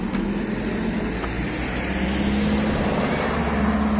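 Road traffic: a white minibus van drives past close by, its engine hum and tyre noise growing louder to a peak near the end as it goes by.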